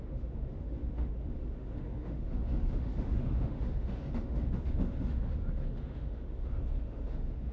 on a train to Poznan
recorded between two stations
2 September 2010, 12:49